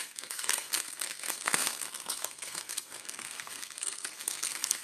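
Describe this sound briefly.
Small plastic bags of diamond-painting rhinestones crinkling as they are handled: a dense, continuous run of sharp crackles.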